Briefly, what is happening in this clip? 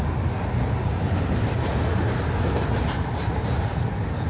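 Steady low rumble of a regional passenger train running, heard from inside the carriage, with a couple of brief clicks.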